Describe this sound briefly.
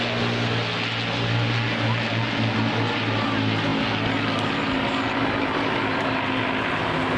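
Avro Lancaster bomber's four Rolls-Royce Merlin piston engines and propellers, a loud steady drone as it flies past and banks overhead.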